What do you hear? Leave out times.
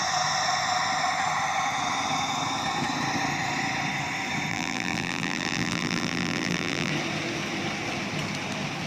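Sound decoder in a Roco model of an SNCF CC 72000 diesel locomotive playing a diesel engine running sound through its small speaker as the locomotive passes and moves away.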